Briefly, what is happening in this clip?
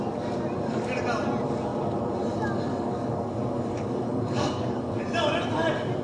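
A steady, loud rumbling noise like running machinery. Men's voices call out indistinctly over it a couple of times.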